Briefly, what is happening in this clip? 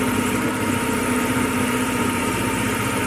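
Small benchtop milling machine running.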